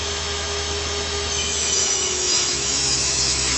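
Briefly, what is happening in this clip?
Table saw running and cutting plywood sheets: a steady motor hum under the hiss of the blade going through the wood.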